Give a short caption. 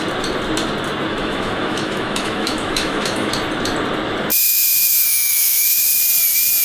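A string of metalworking sounds on steel farrier's nippers: a few sharp hammer taps on the anvil, short crackling bursts of a flux-core welder at the jaw, and fast rhythmic rasping strokes.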